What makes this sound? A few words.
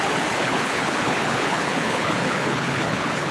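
waterfall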